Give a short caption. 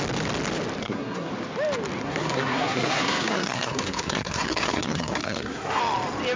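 Wind rushing over the microphone of a camera mounted on a Slingshot reverse-bungee ride capsule as it swings through the air, a loud steady rush. Riders' laughs and yelps break through it a few times.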